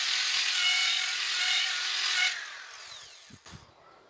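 Power drill spinning a eucalyptus rod through a dowel-making jig, the jig's blade shaving it down to a round 14 mm dowel. About two and a half seconds in the drill stops and its whine falls away as it winds down, followed by a few faint knocks.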